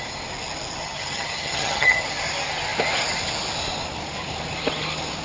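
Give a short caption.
1/8-scale electric RC buggies running on an off-road track, heard faintly under a steady outdoor noise bed.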